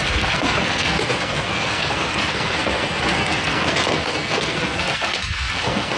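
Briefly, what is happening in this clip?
Hailstones and rain pelting a street and driveway: a dense, steady clatter dotted with sharper individual hits.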